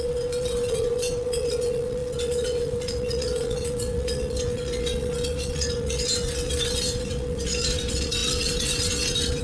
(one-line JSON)
{"title": "Wind & Tide Playground - Windchimes & Dogs", "date": "2020-09-01 09:38:00", "description": "I love reading on the deck, to the sound of oystershell windchimes in the gentle morning breeze. Sometimes the wind kicks up high enough to engage the big 55\" Corinthian Bells windchimes. Inside, Desi alerts to somebody walking by on the street and has to come out to sniff the air.", "latitude": "47.88", "longitude": "-122.32", "altitude": "120", "timezone": "America/Los_Angeles"}